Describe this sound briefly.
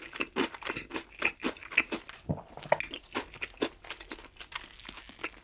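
Close-miked crunching and chewing of deep-fried menbosha (shrimp toast).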